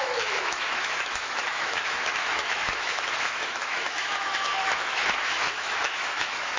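Small audience clapping steadily, a dense patter of many hands.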